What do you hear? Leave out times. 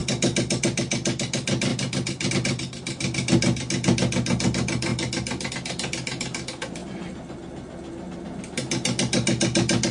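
A bowl gouge cutting into an uneven, spinning honey locust blank on a wood lathe at about 470 rpm. The cut is a fast, even run of knocks, an interrupted cut on the out-of-round wood.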